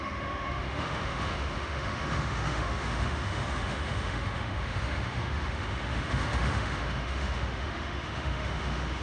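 Steady low rumble of airport apron noise: jet engines and ground service vehicles running, with a slight swell now and then.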